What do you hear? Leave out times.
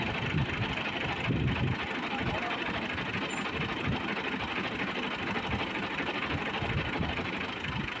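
Tractor engine running steadily, driving a wheat thresher through its PTO shaft and belt pulley, with irregular low thumps.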